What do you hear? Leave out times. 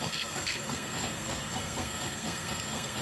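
Laser engraver working, its head moving in rapid back-and-forth strokes while it engraves lettering into a wooden spoon. A steady hiss runs throughout, with fast, even pulsing from the head's movement and a few steady whining tones.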